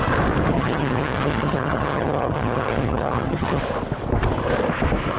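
Wind rushing over the microphone of a camera mounted on a moving paintball marker. From about halfway in, a growing run of sharp paintball shots pops several times a second.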